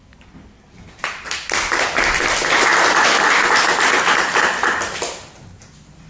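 Audience applauding for about four seconds, starting a little over half a second in, swelling quickly and dying away near the end.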